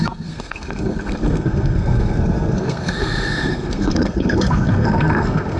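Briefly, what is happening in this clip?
Muffled underwater noise of water moving around the camera, a dense low rumble with scattered clicks and knocks.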